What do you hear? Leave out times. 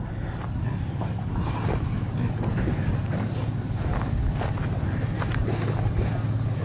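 A vehicle engine idling: a steady low hum that holds one pitch, with a few faint scattered clicks over it.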